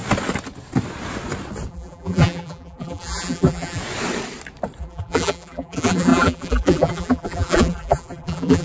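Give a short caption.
Cardboard box being unpacked: packing tape slit with a knife, flaps pulled open, and crumpled newspaper and paper wrapping crinkling as it is pulled out, with irregular rustles and small knocks throughout.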